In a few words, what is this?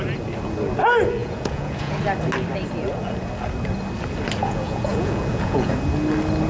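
baseball crowd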